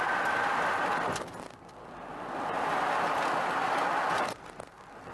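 Road and wind noise inside a vehicle moving at highway speed: a steady rushing hiss that dips about two seconds in, swells again, and falls away near the end.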